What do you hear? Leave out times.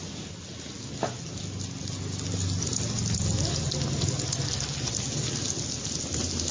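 Fish steaks sizzling and crackling in hot oil on an iron tawa over a wood fire.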